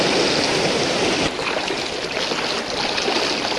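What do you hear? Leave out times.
Muddy floodwater rushing and churning over a street, a steady wash of water noise.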